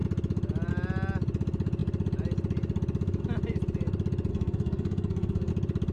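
Small boat engine running steadily with a fast, even chugging. A short voice sounds about half a second in.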